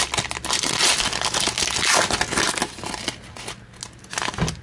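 Foil wrapper of a Panini Contenders Draft Picks trading-card pack being torn open and crinkled by hand. It comes in several quick rips over the first three seconds, the loudest about one and two seconds in, then fades to faint rustling as the wrapper is peeled off the cards.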